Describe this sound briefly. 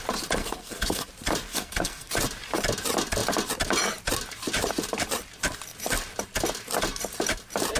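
Cleavers chopping fresh leaves on thick wooden chopping blocks.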